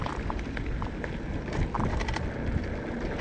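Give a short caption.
A mountain bike rattling and clicking as it rolls fast down a rough road, with tyre rumble and wind buffeting a helmet-mounted camera.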